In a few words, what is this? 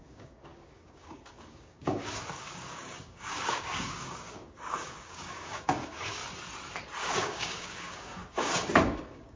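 wallpaper rubbing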